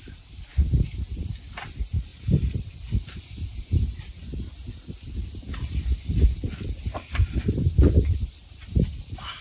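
Soft, irregular thuds and knocks of floured scone dough pieces being turned and patted on a wooden chopping board.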